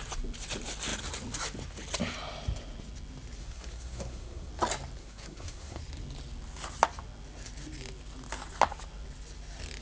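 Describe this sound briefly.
Pokémon trading cards handled in gloved hands: cards sliding against each other and against the gloves as they are flipped through one by one.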